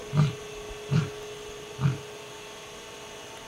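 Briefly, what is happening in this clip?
A lion roaring.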